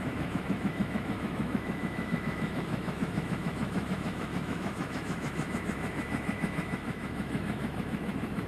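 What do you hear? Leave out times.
Turbine helicopter idling on the ground after landing: the two-blade main rotor beats in a steady rapid rhythm of low thumps over a constant high turbine whine.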